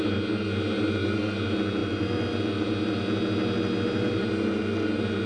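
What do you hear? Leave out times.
DJI F550 hexacopter's six electric motors and propellers running steadily in low flight, picked up by a camera mounted on the airframe: a loud, unbroken drone of several steady tones layered together.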